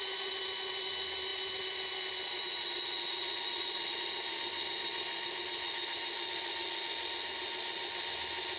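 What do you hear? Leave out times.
Kingblue 13 mm brushless cordless drill running continuously under heavy load, boring a wood auger bit into a log. The motor whine is steady and sags slowly in pitch as the bit goes deeper.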